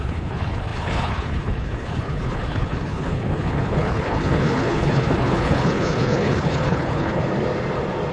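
Freight train rolling along the track, a steady noise of wheels on rails that grows louder around the middle and cuts off suddenly near the end.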